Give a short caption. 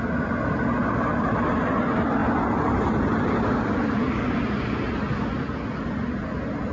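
Road traffic: two vehicles pass one after the other, each swelling up and fading away.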